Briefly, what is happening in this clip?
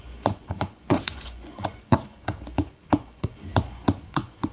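Wet, watered-down slime being kneaded, folded and pressed by hand on a table.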